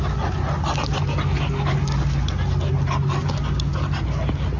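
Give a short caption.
Two dogs wrestling in play, panting.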